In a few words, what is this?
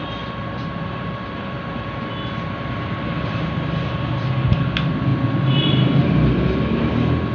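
background noise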